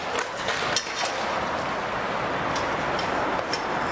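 A steady loud rushing noise with a few sharp skateboard clacks on concrete, one about a second in and several more near the end.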